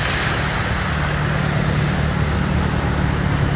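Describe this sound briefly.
Cars and a pickup truck driving through a flooded street, their tyres swishing and splashing through standing water over a steady engine hum.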